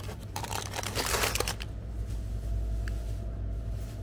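Plastic ice cream wrappers crinkling as a hand rummages through packets in a chest freezer, for about a second and a half, then dying away over a steady low hum.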